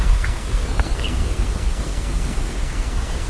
nachtmanderscheid, valley
Evening in the forest valley. The sound of birds mild wind and a small stream nearby.
Nachtmanderscheid, Tal
Abends im Waldtal. Das Geräusch von Vögeln, sanftem Wind und einem kleinen Bach in der Nähe.
Nachtmanderscheid, vallée
Le soir, dans la forêt de la vallée. Le chant des oiseaux, un doux vent et un petit ruisseau proche.